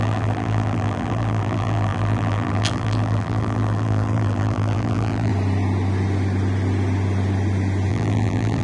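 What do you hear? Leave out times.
Heavy machinery engine running steadily.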